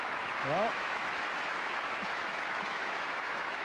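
Audience applauding at the end of a squash rally, with a man's brief word about a second in.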